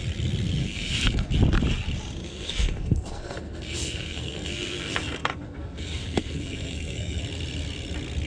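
BMX bike rolling and coasting across concrete: tyres rumbling on the bowl surface and the rear hub's freewheel ticking, with scattered clicks and knocks from the bike.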